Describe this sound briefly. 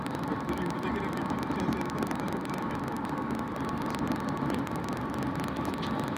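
Steady road and engine noise inside a vehicle moving at highway speed, an unbroken rumble and hiss with a faint steady whine.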